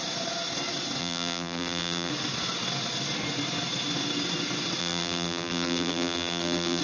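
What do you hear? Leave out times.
Band saw running and cutting through a long wooden board, a steady hiss with a constant hum and a thin high whine, the hum growing and fading as the board is fed into the blade.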